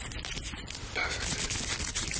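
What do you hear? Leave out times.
Close-miked scratchy rubbing and crackling, made on one side of the listener as an ASMR hearing test.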